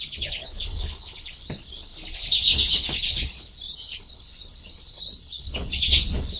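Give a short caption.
A small flock of Eurasian siskins and common redpolls twittering with rapid high chirps, in bouts that swell and fade, mixed with wing flutters as birds fly to and from the feeder.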